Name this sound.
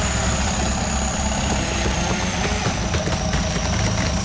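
engine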